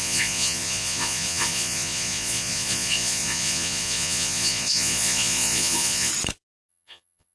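Thin stream from a bathroom faucet trickling into the sink, faint, with scattered soft ticks and drips. It cuts off suddenly near the end.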